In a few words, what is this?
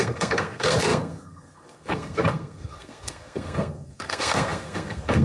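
clothes dryer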